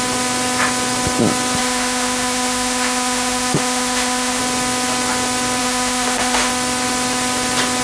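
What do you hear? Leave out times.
Steady electrical hum, several even tones at once, with a few faint clicks and short chirps scattered through it.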